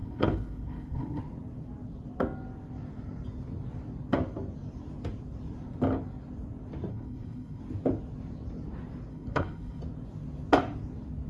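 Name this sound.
bowl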